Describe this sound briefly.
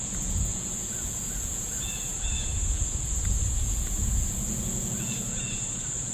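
Steady, high-pitched chorus of insects that does not let up, with a few short chirps over it and occasional low thumps and rustles.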